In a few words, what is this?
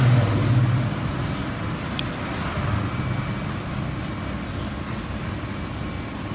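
background rumble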